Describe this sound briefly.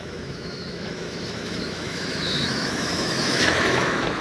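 A vehicle passing on a nearby road.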